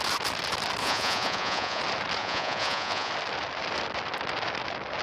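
Strong wind buffeting the microphone in a steady rush, with surf breaking on the beach beneath it.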